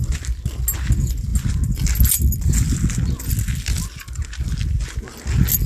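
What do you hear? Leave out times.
Wind buffeting a phone microphone, an irregular low rumble, with footsteps and scuffs on paving stones as the recorder walks.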